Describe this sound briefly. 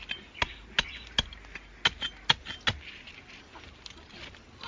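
A narrow metal hand trowel stabbing and scraping into dry, clumpy soil.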